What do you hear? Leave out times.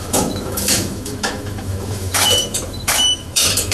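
A string of sharp clicks and clinks at irregular intervals, some in quick runs, several with a brief high ring after them.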